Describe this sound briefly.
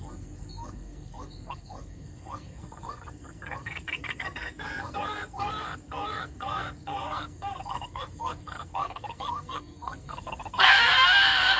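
White-breasted waterhens calling.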